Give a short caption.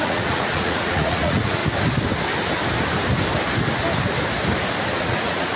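Steady, loud rush of a powerful waterfall's falling water.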